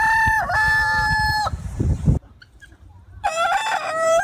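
A rooster crowing twice, loud. The first crow ends about one and a half seconds in, and the second begins about three and a half seconds in.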